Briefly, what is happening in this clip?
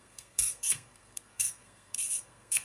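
Plastic wedges of a Rubik's Snake being twisted by hand. Short, sharp clicks and brief rasps come at irregular intervals as segments are rotated against each other.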